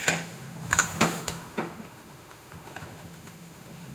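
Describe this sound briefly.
Irregular light clicks, taps and rattles of small plastic parts as an aquarium air pump's diaphragm assembly is handled and pressed into its plastic case.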